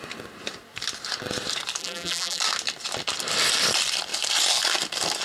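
Foil wrapper of a Panini Mosaic trading-card pack crinkling and tearing as it is opened by hand. It is faint, starting about a second in and growing busier toward the end.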